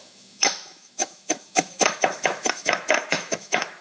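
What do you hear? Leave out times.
Stone pestle pounding pretzels in a stone mortar, crushing them into small pieces.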